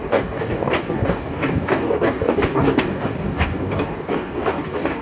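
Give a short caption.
Passenger train running along the track, heard from aboard: wheels clacking over rail joints in a dense, irregular stream of knocks over a steady rumble.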